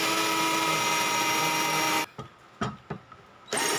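Black & Decker GC1800 18-volt cordless drill in drill mode, running a wood bit into a block of lumber: a steady motor whine for about two seconds that holds its pitch, then stops. A couple of light knocks follow, and the drill spins up again near the end.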